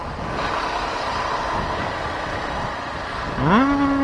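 Motorcycle riding slowly through town traffic: steady engine, tyre and wind noise. Near the end a louder tone rises in pitch and then holds for under a second.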